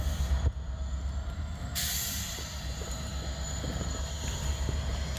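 Freight train moving through a grade crossing, its diesel locomotive giving a steady heavy rumble. The sound changes abruptly twice in the first two seconds, after which a high hiss and a thin, high wheel squeal come in.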